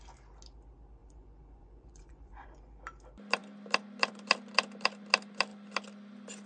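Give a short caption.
A few clicks and scrapes of a wooden spoon in a ceramic bowl as cubed salmon is stirred into sauce.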